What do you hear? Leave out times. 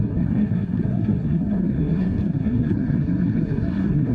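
Steady low wind rumble on the microphone of a bike-mounted camera while riding along a road, mixed with tyre and road noise.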